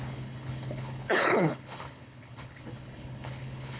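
A single loud cough about a second in, dropping in pitch as it ends, over a steady low hum.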